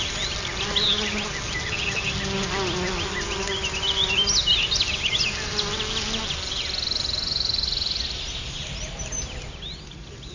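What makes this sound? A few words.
bee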